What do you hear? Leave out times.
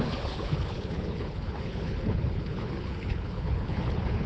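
Sea waves washing against the rock blocks of a breakwater, the surf hiss swelling up several times, under steady wind noise on the microphone.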